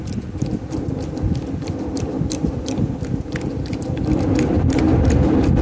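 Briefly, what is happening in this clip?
A cat licking a paste treat (Churu) from a small dish.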